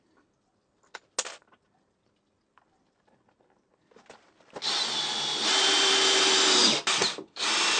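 Power drill with a Phillips bit driving screws into wood. A short knock comes about a second in, then the motor runs twice, each run about two seconds long, with a brief stop between.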